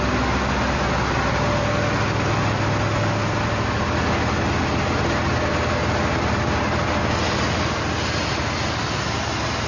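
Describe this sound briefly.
1974 AMC Javelin engine idling steadily, its exhaust running through turbo mufflers.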